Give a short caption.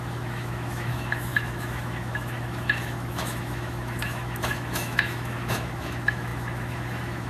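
Wooden rolling pin rolling out pâte brisée dough on a floured stainless steel counter.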